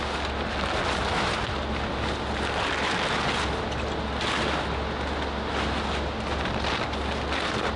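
Heavy plastic shipping wrap being pulled and handled, crinkling and rustling in irregular bursts, the longest about three seconds in.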